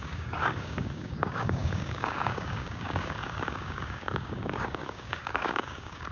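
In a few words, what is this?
ice skates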